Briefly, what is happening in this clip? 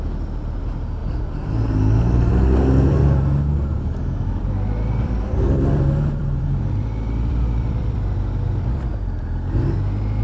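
Motorcycle engine running at low speed in town traffic.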